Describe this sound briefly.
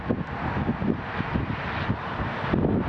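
Steady rumble of road traffic, including a passing semi-truck, with wind buffeting the microphone.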